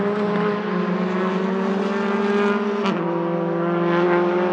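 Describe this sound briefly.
Honda Civic Type-R WTCC TC1 race car's 1.6-litre turbocharged four-cylinder engine running at high revs, its note climbing slowly as the car accelerates.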